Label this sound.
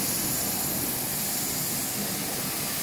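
sewing machine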